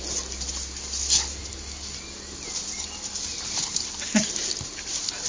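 Australian Shepherd puppy and a black dog play-fighting on grass: faint scuffling and rustling, with a short low growl about four seconds in.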